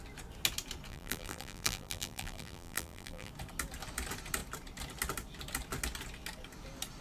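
Keys being typed on a computer keyboard: a run of quick, irregular clicks.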